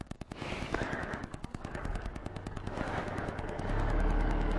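A scooter's small engine running with a rapid, even putter of firing pulses. About four seconds in, a low rumble builds and the sound gets louder as the scooter rides off.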